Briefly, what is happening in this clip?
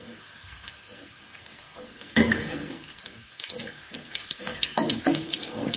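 Hot frying oil sizzling and dripping as corn fritters are lifted from a wok in a wire-mesh strainer and held over it to drain, with clinks of the metal strainer and spatula against the wok.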